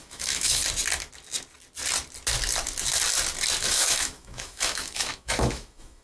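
Foil wrapper of a Panini Donruss basketball card pack crinkling and tearing as it is ripped open by hand, in several bursts, the loudest about three to four seconds in.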